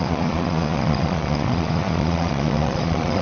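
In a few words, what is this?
diesel locomotive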